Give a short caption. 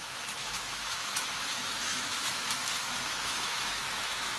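N gauge Class 33 model diesel locomotive hauling coaches around a curve: a steady whirr and rattle from its motor and wheels on the track, getting louder as it approaches.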